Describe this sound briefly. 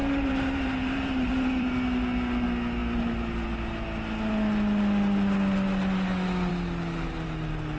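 Motorcycle engine running at cruising speed, heard from the bike itself, with wind rushing over the microphone.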